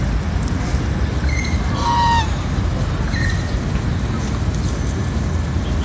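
Waterfowl calling: one louder honking call about one and a half seconds in and a few short, high peeps later, over a steady low rumble.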